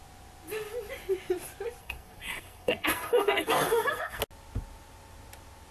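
Giggling that breaks into louder laughter about three seconds in, then cuts off abruptly, followed by a single low thump.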